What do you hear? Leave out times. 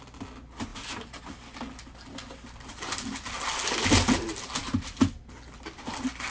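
A 2018 Bowman Draft hobby box and its foil card packs being opened.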